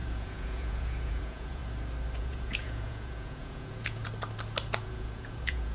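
A person chewing a mushroom with the mouth closed, a few sharp wet clicks from the mouth coming in a cluster in the second half, over a low steady hum.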